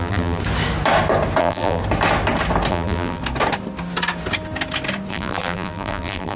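Irregular metallic clicks and rattles from a cable connector being fitted into a knockout in the top of a metal electrical panel box.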